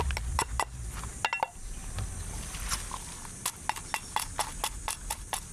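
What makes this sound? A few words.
fish scaling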